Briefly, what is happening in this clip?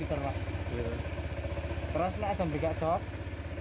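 Honda PCX 160's single-cylinder scooter engine idling steadily.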